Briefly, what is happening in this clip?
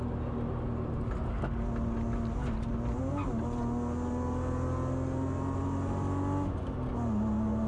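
BMW E36 323i's 2.5-litre straight-six pulling hard, heard inside the cabin over heavy tyre and road rumble.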